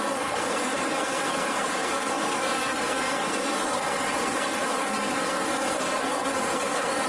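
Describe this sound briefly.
Steady rush of artificially made rain falling through an art installation, water pouring and splashing without a break, with a faint even ringing hum running under it.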